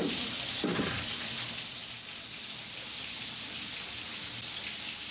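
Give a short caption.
Bath tap running hard into a bathtub.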